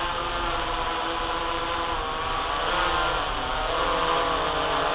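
DJI F550 hexacopter's six motors and propellers buzzing as it hovers, several tones at once whose pitches waver up and down.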